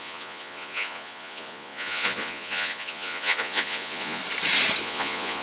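A person eating jerk chicken at close range: chewing and handling the food, with scattered soft rustles and small clicks, a few louder rustles about half a second in and near the end.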